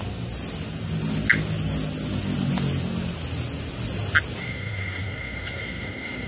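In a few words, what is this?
tree frog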